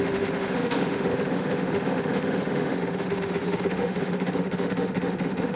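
Decent espresso machine's pump humming steadily while pulling an espresso shot, with a single sharp click about a second in.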